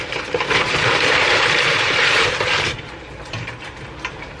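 Live crawfish poured from a paper bag into a pot of boiling water: a loud, clattering rush of shells and bag for about three seconds, then only scattered faint clicks.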